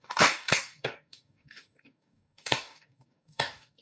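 Hard cardboard card boxes and cards being handled and set down on a glass counter: a run of sharp, irregular clacks and knocks, the loudest about half a second in.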